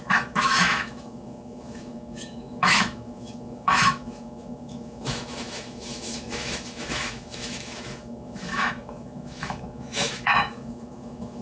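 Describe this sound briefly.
Chef's knife slicing fresh ginger root on a bamboo cutting board.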